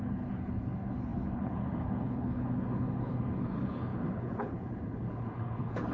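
2013 Ford Taurus SHO's twin-turbo 3.5-litre EcoBoost V6 idling steadily after being remote-started, with one short horn chirp about four and a half seconds in.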